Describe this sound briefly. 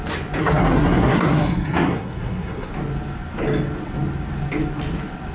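Electric three-roll section bending machine running with a low hum that starts and stops, as a 30 × 10 mm steel flat bar is rolled through it, with scattered metallic clunks and knocks.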